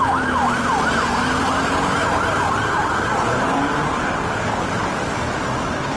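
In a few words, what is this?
siren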